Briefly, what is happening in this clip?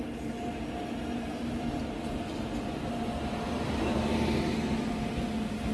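Train running through the station.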